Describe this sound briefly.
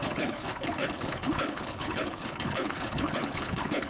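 A 6 HP Amanco single-cylinder stationary oil engine running steadily. It gives a regular beat of sharp strokes with lighter mechanical clicks between them.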